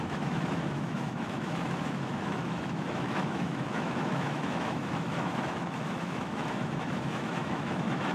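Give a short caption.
Heavy rain falling on a moving car, mixed with tyre spray on the flooded road: a loud, steady, dense hiss.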